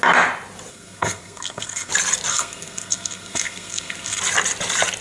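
A metal spoon knocks sharply on a steel bowl twice near the start as curd is dropped in, then stirs a thick, wet marinade with soft squelching and light scraping against the steel.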